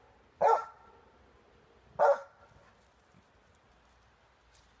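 A dog barking twice during play: two short, sharp barks about a second and a half apart.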